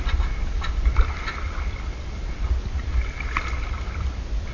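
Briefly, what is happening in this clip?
Lake water lapping and splashing against a camera housing at the water surface, with many small drip-like ticks over a steady low rumble.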